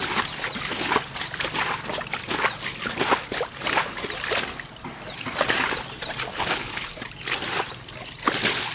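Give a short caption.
Catfish thrashing in shallow muddy water.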